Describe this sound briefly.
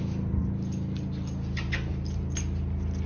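A steady low mechanical hum, with scattered light clicks and jingles over it from the dog stepping on the tiled floor, its claws and its harness and leash clip.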